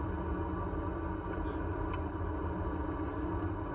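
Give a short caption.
Seated zipline ride in motion: the trolley running along its steel cable, a steady rushing noise with a faint steady whine in it.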